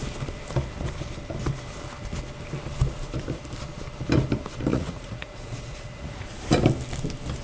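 Cloth rustling and a few soft handling bumps as hands smooth and tug a fabric liner and pleated skirt on a doll bassinet's frame.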